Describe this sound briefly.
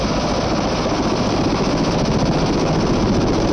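A helicopter running close by on the ground: a loud, steady roar of turbine and rotor, with the rotor wash buffeting the microphone.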